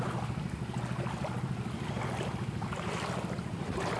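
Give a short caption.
Steady rush of muddy floodwater over a submerged road, mixed with wind buffeting the microphone.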